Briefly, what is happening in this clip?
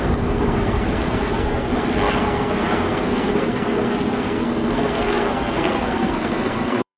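A small boat's outboard motor running at a steady speed, with water and wind noise around it.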